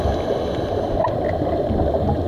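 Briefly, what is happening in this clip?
Water gurgling and bubbling that swells and fades.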